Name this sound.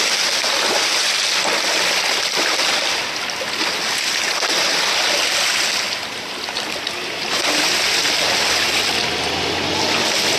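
kayak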